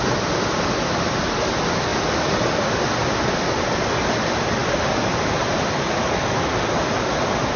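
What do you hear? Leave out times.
Steady rush of water from a mountain stream, an even, unbroken noise that holds without change.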